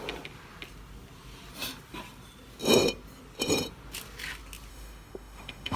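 Paintbrush knocking against a hard paint container, with two ringing clinks about two and a half and three and a half seconds in among softer small scrapes and taps.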